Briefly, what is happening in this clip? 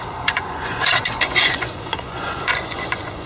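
A screwdriver and pry bar click, scrape and rattle against the spring retainer of an NV4500 shifter stub as the spring is forced down and the retainer is twisted. The clicks come irregularly.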